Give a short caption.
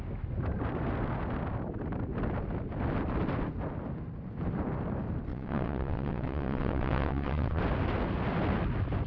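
Wind buffeting a helmet-mounted camera's microphone during a mountain-bike descent on a dirt trail: a loud, uneven rush strongest in the low end, broken by short knocks from the bike over the rough ground.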